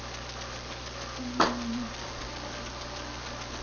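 Room tone of an empty room: a steady hiss with a low electrical hum, broken by one sharp click about one and a half seconds in.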